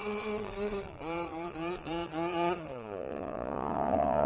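Small two-stroke engine of a 1/5-scale gas RC truck revving in quick throttle bursts. About three seconds in the pitch falls away as the throttle drops, and then a louder, rougher engine sound builds near the end.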